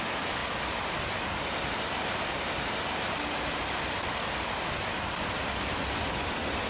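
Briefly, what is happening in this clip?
River rapids rushing through a rocky gorge below: a steady, even noise of fast white water.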